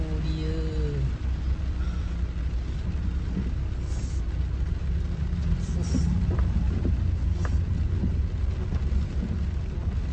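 Steady low rumble inside a car cabin: engine and tyre noise as the car drives slowly along a flooded road.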